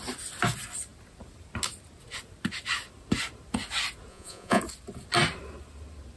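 Clear acrylic stamp block with a rubber stamp being inked on an ink pad and then set down on the card: a series of light taps and clicks. The loudest tap comes about five and a half seconds in, and another follows about a second later.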